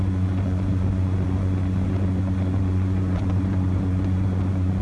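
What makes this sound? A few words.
airboat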